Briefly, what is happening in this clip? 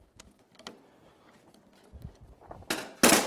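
Workbench tool noises on the metal vapor separator tank of an outboard.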